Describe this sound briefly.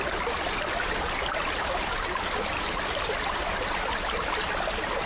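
A stream flowing steadily, a continuous babble of trickling and splashing water.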